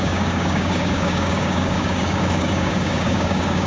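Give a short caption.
Kubota combine harvester's engine running steadily, a constant low drone under a dense wash of machine noise.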